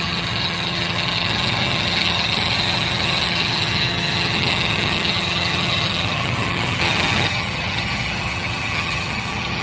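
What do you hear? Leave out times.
Farm tractor's diesel engine running at a steady, unchanging speed as the tractor crawls through deep paddy-field mud.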